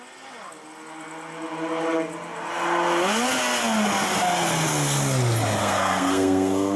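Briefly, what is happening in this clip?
Ford Puma race car's four-cylinder engine revving hard and backing off again and again as it weaves through a cone slalom, its pitch climbing and falling with each throttle change.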